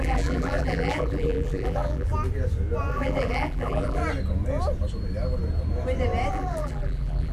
Zona Industriale, Porto Nuovo, Trieste, Italy - outside cafe ambience
coffee break in a cafe at Zona Industriale, Porto Nuovo, an area with many small businesses, stores and warehouses.
(SD702, DPA4060)